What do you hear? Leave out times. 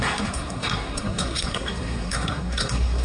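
Metal spoon, fork and chopsticks clicking and clinking now and then against a stainless steel pot and bowls, over a steady low hum.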